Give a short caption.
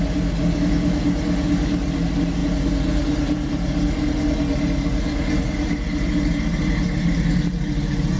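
Small-block Chevrolet 350 V8 crate engine idling steadily through a Flowmaster exhaust with side-exit pipes, a loud, even idle with no revving.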